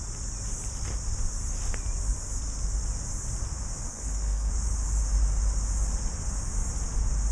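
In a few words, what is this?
insects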